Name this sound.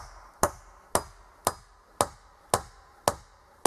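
hatchet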